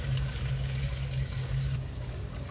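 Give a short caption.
Tap water running and splashing in a stainless steel sink as squid are rinsed by hand, over a steady low hum.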